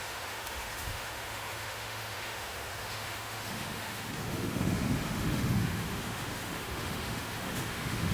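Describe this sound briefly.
Steady rainfall with two long, low rolls of thunder.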